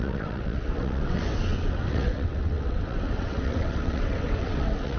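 Midtown street traffic: a steady low rumble of passing vehicles, with brief hisses about one and a half seconds in and again near the end.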